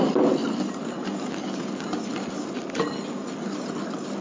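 Two sharp knocks against a glass mixing bowl at the very start, a third of a second apart. After them comes faint, soft stirring as a wire whisk works dry flour and cocoa into the oily cake batter.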